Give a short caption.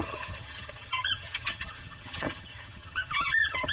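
Squeaky dog toy squeaking as a husky chews it.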